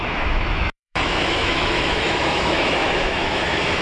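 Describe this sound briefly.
Wind buffeting the microphone with a low rumble.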